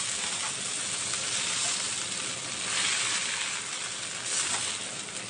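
Noodles and bean sprouts sizzling in a hot wok as they are stirred and tossed with a spatula: a steady frying hiss that swells louder a few times.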